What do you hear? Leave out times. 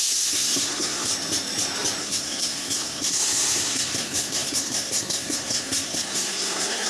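Abrasive belt grinders deburring cast metal parts: a loud hiss of abrasive on metal, steady in some stretches and pulsing rapidly in others, over a steady machine hum.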